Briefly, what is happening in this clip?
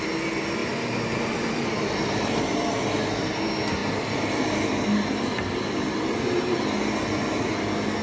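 Shark NV600 Lift-Away upright vacuum cleaner running steadily as it is pushed back and forth over carpet, with a constant high motor whine over the suction noise.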